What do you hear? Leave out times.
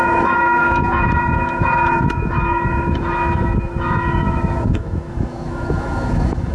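Church bell ringing, struck again and again, its tones hanging and fading between strokes.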